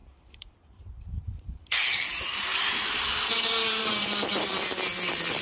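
Electric angle grinder switched on about one and a half seconds in, running steadily with its disc against the rusty steel scuttle seam of a Ford Cortina Mk4: a loud grinding of metal with a faint motor whine. It dips briefly near the end.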